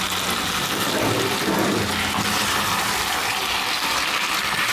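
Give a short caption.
Meat and sliced peppers sizzling in a nonstick frying pan as a wooden spatula stirs them.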